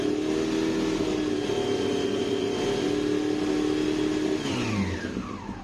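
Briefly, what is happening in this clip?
Yamaha R6 inline-four engine idling.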